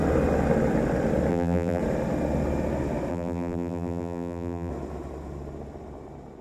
Sound effects > Vehicles
A helicopter flying by fast.